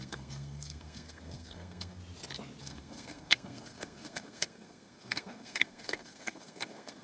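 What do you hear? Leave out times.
Hook knife (spoon-carving knife) cutting shavings out of the bowl of a wooden ladle.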